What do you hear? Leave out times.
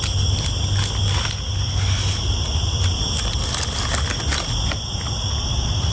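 Steady chirring of night insects over a low steady rumble.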